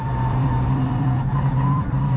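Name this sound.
rally car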